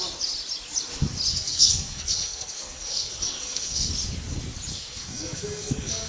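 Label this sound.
birds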